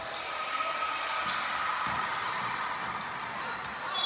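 Indoor basketball game: a basketball bouncing on the hardwood court and sneakers squeaking, over the steady echoing noise of the gym. A few short squeaks come in the first couple of seconds and again near the end.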